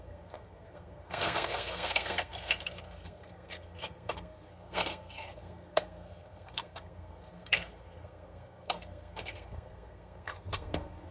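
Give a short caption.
Light, scattered clicks and taps of Maria biscuits and a silicone spatula against a glass dish as a layer of biscuits is laid over creamy filling. Three short rustles come in between.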